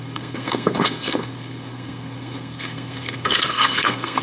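Paper letters being handled and unfolded by hand: a few soft rustles about a second in, then louder crinkling of paper near the end with one sharp tick.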